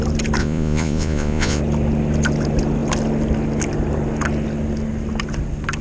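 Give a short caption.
Small waves lapping and slapping against a paddleboard's hull, giving irregular sharp clicks and splashes.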